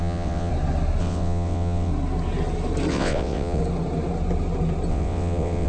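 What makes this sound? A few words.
hatchet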